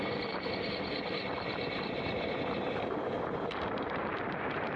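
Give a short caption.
A vehicle running under heavy wind noise on the microphone, with many small knocks.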